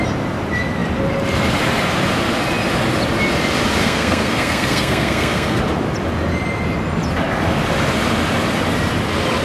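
Container wagons of a long freight train rolling past on steel rails: a steady rumble of wheels on track, with a few brief high wheel squeaks in the first half.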